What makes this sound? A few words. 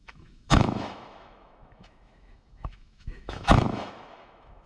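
gunshot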